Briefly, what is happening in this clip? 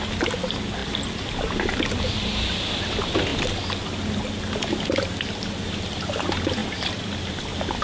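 Water lapping and gurgling against a small boat's hull in small irregular ticks, over a steady low hum.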